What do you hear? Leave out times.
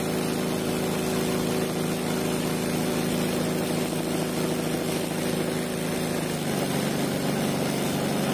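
Industrial sewing machine running steadily during hand-guided free-motion embroidery, its needle stitching a satin-stitch design through fabric in a wooden hoop.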